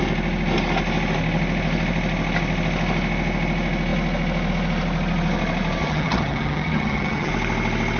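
A John Deere compact tractor's diesel engine runs steadily at a constant speed while it powers the backhoe digging the trench. A steady high whine runs alongside it, and there are a few faint knocks from the bucket working.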